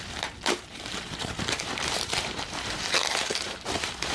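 Bubble wrap crinkling and rustling as hands pull it off a plastic bottle, with a couple of sharp crackles about half a second in.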